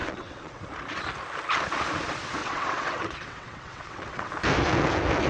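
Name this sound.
wind noise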